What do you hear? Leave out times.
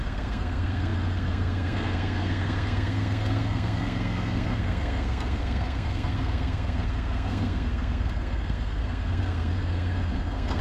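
A vehicle's engine running on the move, a steady low drone whose pitch rises and falls a little now and then.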